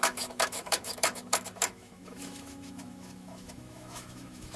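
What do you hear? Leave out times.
Ratcheting box-end wrench clicking in quick strokes as it loosens a 10 mm bolt.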